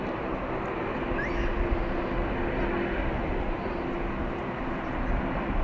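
Boeing 787 airliner's General Electric GEnx-1B turbofan engines running at low taxi power: a steady, loud low rumble with a faint hum.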